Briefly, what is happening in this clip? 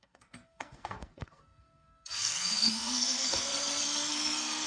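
A few handling knocks and clicks.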